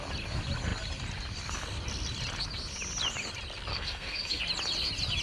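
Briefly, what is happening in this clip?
Many small birds chirping and chattering at once in a dense, overlapping chorus.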